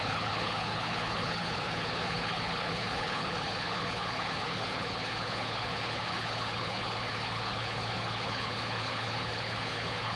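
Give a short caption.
Heavy farm machinery running steadily under load: a John Deere self-propelled forage harvester chopping maize, with a tractor hauling the trailer alongside, giving a constant deep engine drone with a steady hum.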